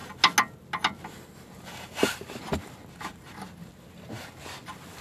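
An open-end wrench clicks and scrapes on the flats of a Renault Scenic 2's steering tie rod as the rod is turned to adjust the front wheels' toe. It comes as a string of irregular sharp clicks, the loudest in the first second and again about two seconds in, then lighter ticks.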